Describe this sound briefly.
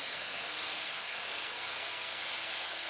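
Knocks and scrapes of a wooden board being marked and set against the fence.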